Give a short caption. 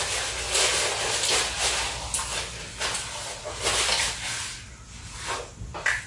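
Close-miked eating sounds.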